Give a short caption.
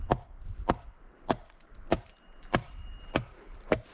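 Axe hewing the face of a split log plank stood on a stump, shaping a cutting-board blank.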